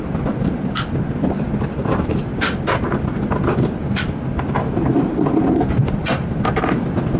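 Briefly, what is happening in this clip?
A hand screwdriver backs small screws out of the side of an Eversolo DMP-A8's metal case, making faint, irregular clicks and ticks.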